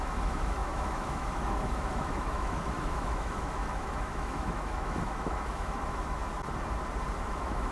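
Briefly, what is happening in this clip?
Steady road noise of a car driving in traffic: a continuous deep rumble with a faint hum above it.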